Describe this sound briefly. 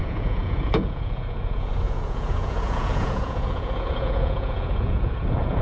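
Steady low rumble around a Freightliner Cascadia semi-truck.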